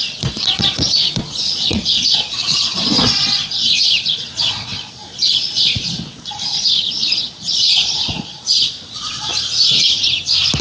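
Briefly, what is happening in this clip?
Small birds chirping and singing throughout.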